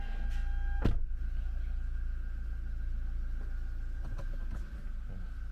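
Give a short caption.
Toyota Fortuner's engine running with a steady low rumble, heard from inside the cabin.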